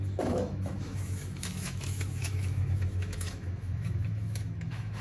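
Scattered crinkling and rustling of packaging being handled, loudest about half a second in, over a low steady hum that fades near the end.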